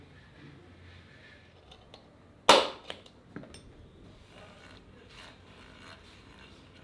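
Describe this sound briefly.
Hand-tool work on a workpiece: scattered small clicks and knocks of metal and wood being handled.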